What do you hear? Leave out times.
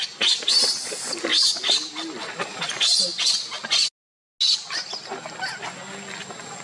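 Baby macaque crying in distress after being pushed away by its mother: a rapid string of short, shrill squeals.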